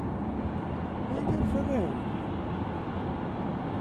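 Steady road and engine noise heard inside a moving car, with a person's voice briefly about one and a half seconds in.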